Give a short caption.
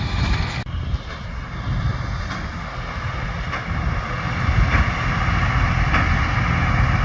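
Fendt 939 tractor's six-cylinder diesel engine running steadily under load as it pulls a New Holland 1290 large square baler baling straw, with short knocks from the baler's works.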